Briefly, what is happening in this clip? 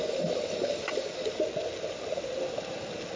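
Scuba diver's breathing heard underwater.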